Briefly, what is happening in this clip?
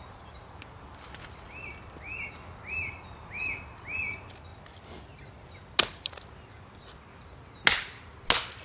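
A machete blade chopping kindling on a wooden stump.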